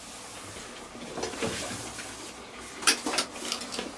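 A wooden crate being picked up and handled, with a few light knocks and clicks about three seconds in.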